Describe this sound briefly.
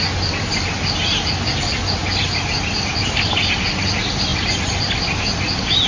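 Forest birdsong.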